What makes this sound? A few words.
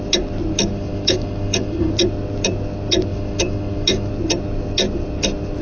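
clock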